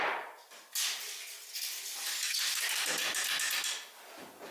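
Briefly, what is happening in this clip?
Power saw cutting freshly milled pine 2x3 framing lumber: a few long cuts and several short bursts. After the last cut the blade's whine falls in pitch as it spins down.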